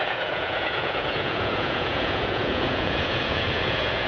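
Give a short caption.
A freight train of empty stake wagons and hopper wagons approaching and passing close by, its wheels rolling on the rails.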